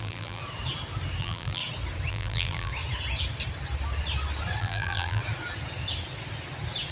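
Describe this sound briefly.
Many small birds chirping and twittering in quick, overlapping calls over a steady high insect drone, with a low rumble underneath.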